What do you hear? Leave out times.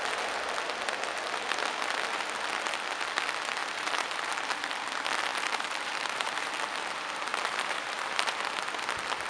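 Steady rain pattering on foliage and the ground, a dense, even crackle of many small drops.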